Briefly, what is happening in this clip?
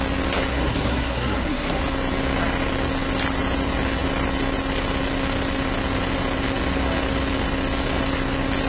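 Steady hiss with a constant hum and no speech: room tone.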